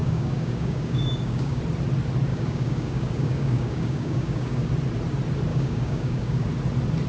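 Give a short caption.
A steady low background hum.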